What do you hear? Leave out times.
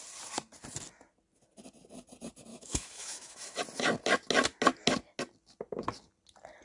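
Pencil shading on paper.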